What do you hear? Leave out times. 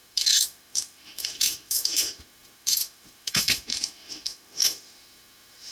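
Loose plastic LEGO pieces clicking and clattering against one another as they are picked through and sorted by hand, in irregular small clicks.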